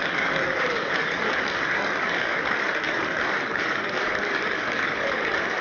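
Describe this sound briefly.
Sustained applause from a large standing audience in a full legislative chamber, greeting an arriving dignitary; it holds steady throughout, with faint voices under it.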